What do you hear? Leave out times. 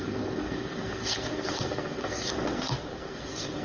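Weiss Schwarz trading cards being flipped through by hand, one card slid off the stack at a time.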